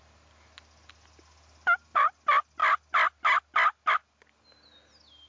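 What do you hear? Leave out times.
Wild turkey yelping.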